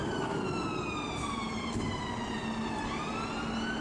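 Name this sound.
fire engine siren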